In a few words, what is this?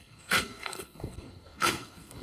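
tool strikes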